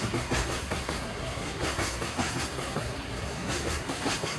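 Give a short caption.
Long container freight train rolling past close by, its wagons' wheels clattering in a steady stream of clicks over the rail joints.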